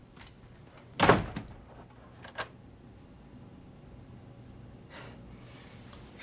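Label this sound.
thump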